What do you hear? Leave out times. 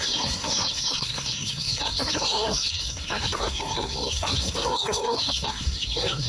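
A flock of chickens feeding: chicks peeping constantly in a dense high chorus while hens and roosters give short clucks here and there.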